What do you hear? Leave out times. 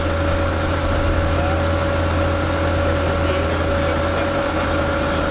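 New Holland 8970A tractor's six-cylinder diesel engine running steadily under load, pulling a slurry tanker and soil injector.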